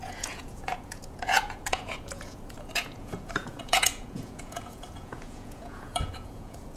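Light, irregular clinks and scrapes of a utensil and can against a dish as condensed cream soup is emptied into a bowl of water, with a few louder knocks.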